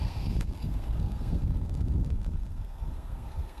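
Gusty wind rumbling on the camera microphone, rising and falling irregularly, with a faint click about half a second in.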